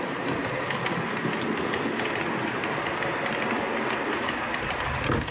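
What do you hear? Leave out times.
OO gauge model train, a steam locomotive hauling Pullman coaches, running along the track: a steady rumble of wheels on rail, dotted with irregular clicks over the rail joints.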